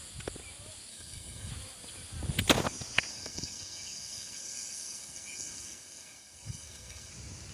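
A steady, high-pitched chorus of insects buzzing, with low irregular bumps on the microphone and a couple of sharp clicks about two and a half seconds in.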